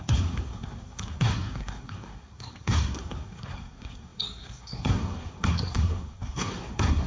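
A basketball bouncing on a hardwood gym floor, with a sharp, echoing impact every second or so at an uneven pace, as players dribble and pass. A few short high squeaks of basketball shoes on the floor come in the middle and near the end.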